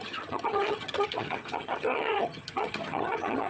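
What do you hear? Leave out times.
A flock of Sonali chickens, mostly laying hens, clucking and calling over one another without a break.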